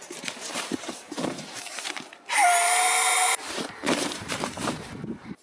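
Rustling and crinkling of bedding and tent fabric being handled. About two seconds in, a small electric motor whirs loudly for about a second, rising briefly in pitch as it spins up, then cuts off abruptly.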